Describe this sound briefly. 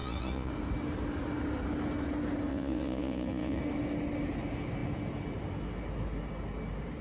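Three-unit, 12-car Class 450 Desiro electric multiple unit rolling slowly past as it brakes to a stop.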